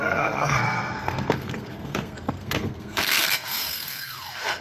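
Handheld power tool loosening a bolt to take off a tractor's throttle pedal: a short whirr, a few clicks, then a loud burst about three seconds in, after which the motor winds down with a falling pitch.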